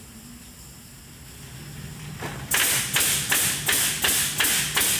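Pneumatic nail guns on an automated fence-nailing bridge firing one after another, about three sharp shots a second, starting a little under two and a half seconds in. The nails go in at programmed positions as the gantry travels over the boards. A low steady hum sits under the shots.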